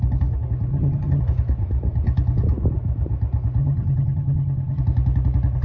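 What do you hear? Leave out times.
Motorcycle engine running steadily at low speed, heard close up, over a strong low rumble. Its hum eases off and picks up again a few times.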